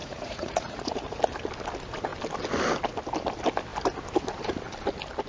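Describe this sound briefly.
Several dogs, Australian Shepherds and a Bloodhound, lapping water together: a faint, irregular patter of small wet clicks.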